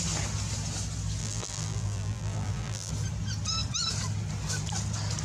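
A quick run of about five short, high, rising chirping calls from an animal about three and a half seconds in, after two sharp clicks, over a steady low hum.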